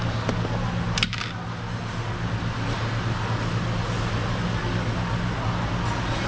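A steady low machine hum under constant background noise, with a single sharp click about a second in.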